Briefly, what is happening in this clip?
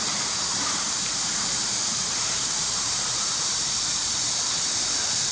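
A steady, high-pitched chorus of insects.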